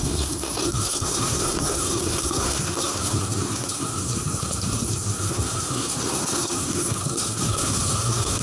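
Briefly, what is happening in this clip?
Bicycle tyres rolling over packed snow and slush: a steady crunching hiss with frequent sharp clicks and knocks from bumps.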